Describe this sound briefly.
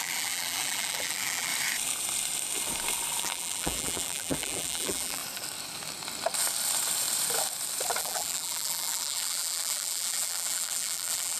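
Brook trout fillet sizzling in hot butter and seasoning in a small stainless steel pan over a butane backpacking stove, starting as the fish drops in. The sizzle stays steady.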